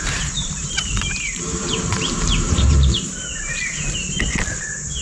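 Forest birdsong of short chirps and whistled calls over a steady high insect drone. A few sharp snaps break in, the loudest about four seconds in, and there is a brief low rumble near the middle.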